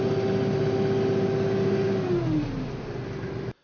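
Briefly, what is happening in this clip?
Kubota tractor's diesel engine running steadily under the snowblower, with a few light knocks.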